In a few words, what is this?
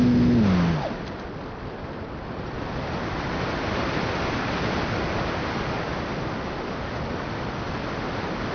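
aircraft propeller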